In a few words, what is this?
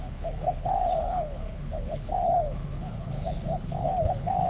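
dove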